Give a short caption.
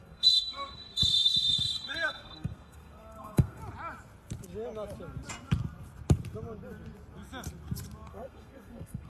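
Footballs being kicked during a shooting drill: sharp, irregular thuds of boot on ball, with shouting voices across the pitch.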